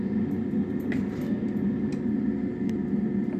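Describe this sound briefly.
Air fryer running at 180 °C: a steady low fan hum, with a few faint clicks of a spoon as the chapati cone is stuffed.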